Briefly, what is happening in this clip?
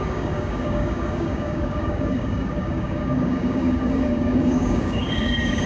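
NS intercity train pulling in along an underground station platform: a steady loud rumble of wheels and running gear.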